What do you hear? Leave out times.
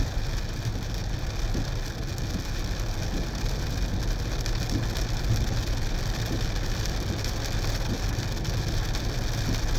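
Steady in-cabin road noise of a car driving in rain: a low rumble from engine and tyres under the hiss of tyres on the wet road and rain on the windscreen.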